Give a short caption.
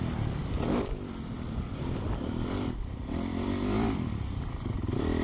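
Honda 450 four-stroke single-cylinder motocross bike racing on a dirt track, heard from the rider's helmet. The engine revs up and drops back over and over as the throttle is opened and shut through the corners and straights.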